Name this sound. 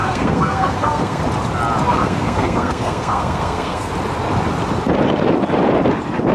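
wind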